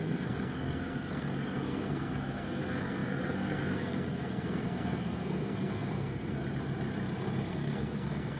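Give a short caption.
Off-road 4x4 engine running at low speed in low gear, rising and falling gently in pitch several times as the vehicle crawls through mud.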